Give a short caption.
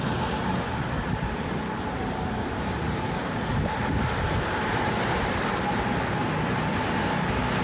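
Go-karts running around a track, their motor noise swelling and fading as they pass.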